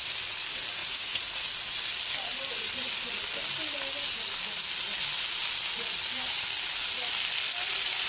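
Hot oil sizzling steadily in a steel wok as a bowlful of dried insects is tipped in to fry.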